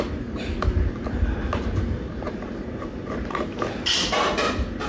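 Small screwdriver working the screws in the bottom panel of a Dell Rugged laptop: scattered light clicks and ticks, with a louder scraping rasp about four seconds in.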